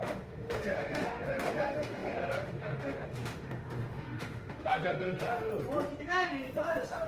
Fourni, Griechenland - Seitengasse
Am Abend in einer Seitengasse. Die Insel ist Autofrei.
Mai 2003